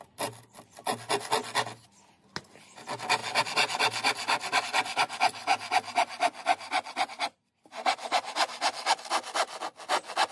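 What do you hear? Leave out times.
Hand saw cutting across a pine board.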